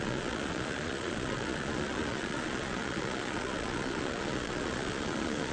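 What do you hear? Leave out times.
Small Caspian Sea waves breaking and washing up a sandy shore: a steady rush of surf.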